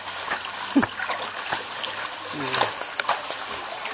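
Shallow water splashing and sloshing as hands stroke and grip giant eels moving at the surface, with a few small splashes and drips.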